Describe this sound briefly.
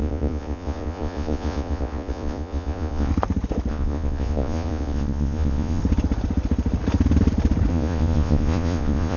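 Motorcycle engine chugging along at low revs, its firing pulses an even, rapid beat.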